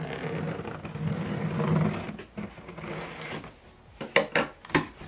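Scissor blade slitting the packing tape along the seam of a cardboard box, a scratchy scraping drag for about three seconds, then a few sharp knocks near the end.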